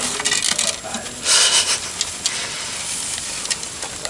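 Pet mice scuffling on paper-towel bedding in a cage: a short rustling burst about one and a half seconds in, then scattered light ticks and scratches.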